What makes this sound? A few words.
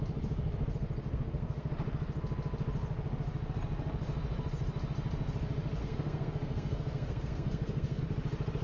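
motorcycle engine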